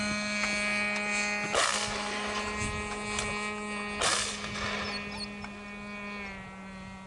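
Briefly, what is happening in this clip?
Shotgun shots at a simulated driven clay shoot.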